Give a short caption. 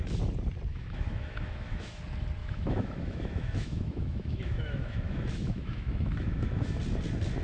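Wind buffeting the microphone and water rushing along the hulls of an F27 trimaran under sail.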